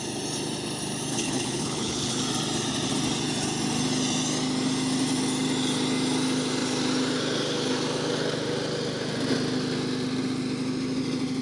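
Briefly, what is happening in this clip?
MaxGreen engine-powered cylinder lawn mower running steadily as it is pushed across grass, its small petrol engine at a constant speed.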